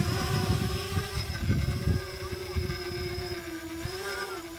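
HJ-Y3 tricopter's three electric motors and propellers whining steadily as it lifts off and flies, the pitch dipping and then rising briefly around four seconds in as the throttle changes.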